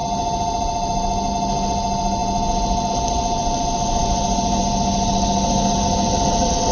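E2 series Shinkansen pulling into the station and running past the platform, its rumble growing steadily louder. A steady high two-note whine starts abruptly at the outset and holds over it.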